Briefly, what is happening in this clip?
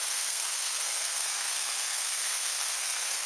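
Fountain water jets splashing down into their basin.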